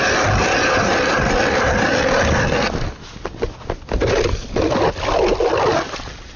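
Hand ice auger cutting a hole in lake ice: a steady grinding scrape of the blades for about three seconds, then more uneven crunching and scraping with short clicks to the end.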